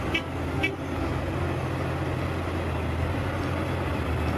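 Large Cat 6015B hydraulic mining excavator, its diesel engine running steadily under load as it digs. Two short, high toots sound about half a second in.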